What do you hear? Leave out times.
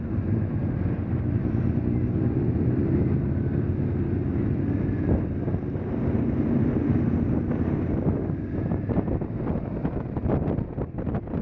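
Motorcycle engines running at low road speed as several bikes ride slowly in a line, the recording bike's own engine closest.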